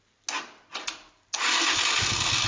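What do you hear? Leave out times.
Electric starter cranking a cold single-cylinder motorcycle engine, with the choke on and a weak battery.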